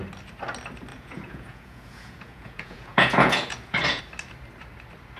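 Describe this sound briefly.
Metal hand tools and fittings clinking and knocking as a mechanic works on a diesel fuel filter housing.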